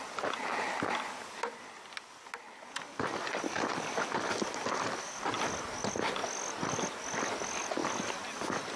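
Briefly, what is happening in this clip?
Footsteps and scattered clicks and rustles on a dry dirt walking track through heath.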